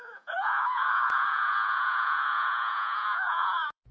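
A Shiba Inu screaming in protest while restrained: a short cry, then one long, harsh, rasping scream of about three and a half seconds that cuts off suddenly near the end.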